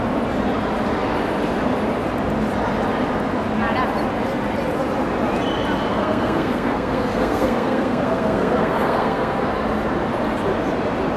Porto, São Bento Train Station, main hall - Porto São Bento